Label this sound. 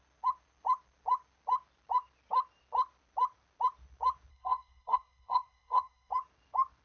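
waterhen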